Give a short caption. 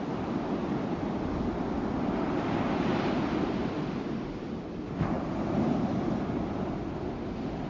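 Strong gusting wind buffeting the microphone, mixed with the rush of waterfall spray, in a wind strong enough to blow the falling water back upward. The gusts swell and ease.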